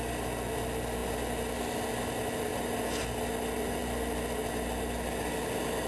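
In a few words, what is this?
microwave oven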